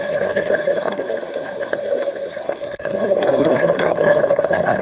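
Underwater noise heard through a camera housing: a steady muffled rushing, joined about three seconds in by louder bubbling from a scuba diver's exhaled breath through the regulator.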